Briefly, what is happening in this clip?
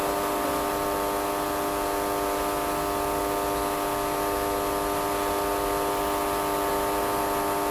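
Church organ holding one soft, steady chord of several tones.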